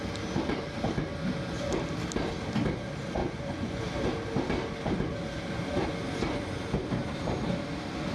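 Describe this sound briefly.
A level-crossing alarm ringing steadily as a repeating single-pitched bell, while a Hakone Tozan Railway 1000-series electric train rolls slowly into the station, its wheels knocking over rail joints.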